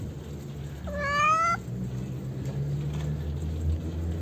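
A cat meowing once, about a second in: a single short call rising slightly in pitch. A low steady hum runs underneath.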